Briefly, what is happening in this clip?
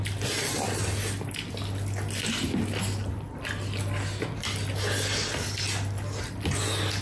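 Close-miked eating sounds: wet chewing and smacking of pork trotters with rice and gravy, in short irregular bursts over a steady low hum.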